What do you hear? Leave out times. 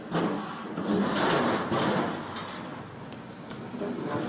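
Excavator-mounted hydraulic scrap shear working a pile of scrap steel.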